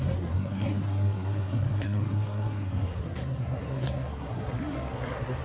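A car engine idling with a steady low rumble, with a few sharp clicks on top.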